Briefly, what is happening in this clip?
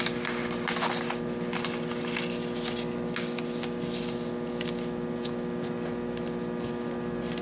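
Origami paper crinkling and rustling as it is folded and creased by hand, in scattered clusters of short clicks, over a steady electrical hum.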